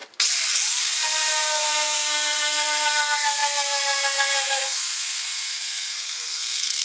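Angle grinder with a wire wheel switched on with a click, spinning up and scrubbing undercoating and paint off the VW Beetle's sheet-steel wheelhouse with a loud, steady hiss and whine. Near the end the whine falls away in a downward glide as the wheel slows, while the scrubbing hiss continues.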